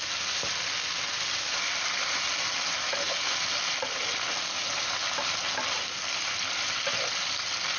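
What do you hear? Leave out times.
Long beans, chilli and onion sizzling steadily as they stir-fry in a wok, with scattered light taps and scrapes of a spatula stirring them against the pan.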